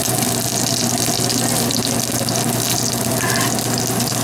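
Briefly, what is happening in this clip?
A5 wagyu striploin searing in its own fat in a cast-iron skillet.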